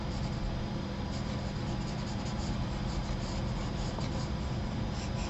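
Charcoal pencil scratching faintly on sketchbook paper, in a few short runs of quick strokes.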